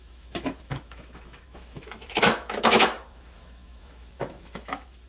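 Tools and wood being handled: scattered light knocks and clicks, with one louder scraping noise about two and a half seconds in that lasts under a second.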